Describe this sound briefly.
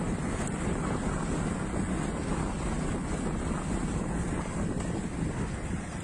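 Wind rushing over the microphone of a fast-moving camera, over a steady low drone and a thin, steady high whine.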